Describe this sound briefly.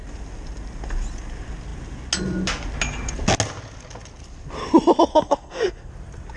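Freeride mountain bike ridden fast over pavement and asphalt, heard from a bike-mounted camera: wind on the microphone and tyre rumble, broken by sharp clicks and knocks from the bike.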